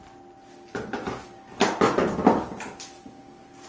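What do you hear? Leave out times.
Handling noises as a plastic tarp and cardboard are moved about: rustling and knocks in uneven bursts.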